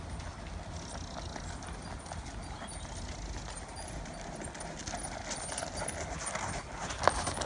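Horse's hoofbeats on the arena surface, faint at first and growing louder near the end as the horse comes close, with one sharper click about six and a half seconds in.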